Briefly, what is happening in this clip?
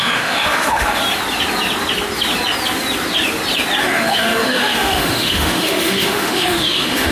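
Chickens clucking.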